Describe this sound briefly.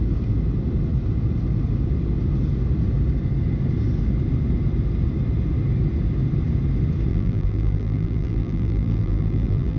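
Steady cabin noise inside a jet airliner in flight: a constant low rumble of engines and rushing air, unchanging throughout.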